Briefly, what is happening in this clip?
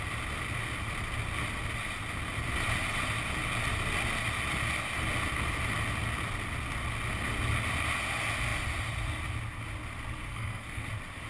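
Nissan 370Z's 3.7-litre V6 driven hard on a flooded track, its tyres hissing through standing water amid wind rush on the outside-mounted camera's microphone.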